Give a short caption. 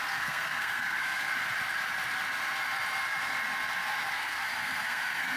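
N scale model locomotive's DCC sound decoder playing a steady running-locomotive sound through its tiny onboard speaker, tinny with little bass and a steady tone in it.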